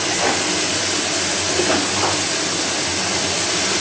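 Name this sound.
kitchen noise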